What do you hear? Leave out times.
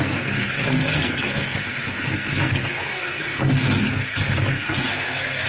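Kitchen tap running steadily into a sink while a glass refrigerator shelf in a white plastic frame is scrubbed and rinsed under it, with a few sharp knocks as it is handled.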